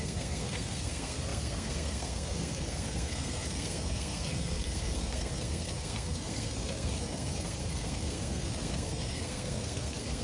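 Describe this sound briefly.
Freezing rain falling steadily on the patio and ground, with many small sharp ticks of drops striking hard surfaces, over a low rumble.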